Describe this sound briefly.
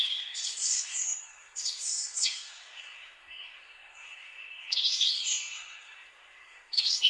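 Looped recording of birdsong: runs of short chirps and whistles over a faint hiss.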